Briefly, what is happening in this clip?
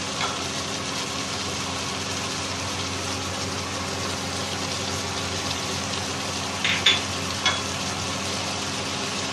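Catfish and Thai eggplant sizzling steadily in a nonstick pan, with a spatula clacking and scraping against the pan now and then as the dish is stirred.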